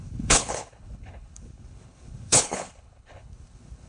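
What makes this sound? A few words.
pistol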